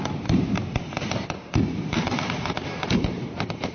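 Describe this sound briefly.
Aerial fireworks going off in rapid succession.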